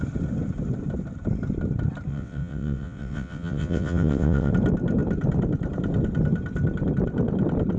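Kubota single-cylinder diesel walking tractor engine running under load with a rapid, even beat, dragging a loaded trailer through deep mud; it gets somewhat louder about three and a half seconds in.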